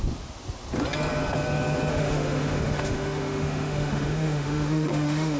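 An electric motor in a Tesla Model X runs steadily for about five and a half seconds, starting about half a second in, with a sharp click near the end.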